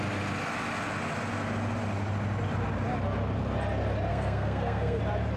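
Police vehicles, a bus among them, driving slowly along the street with their engines running: a steady low engine note that drops lower about halfway through. Voices sound in the background.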